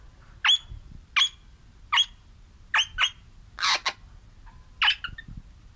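Crimson rosella (Pennant's rosella) giving a series of about seven short, sharp, high calls, each dropping quickly in pitch, spaced roughly a second or less apart.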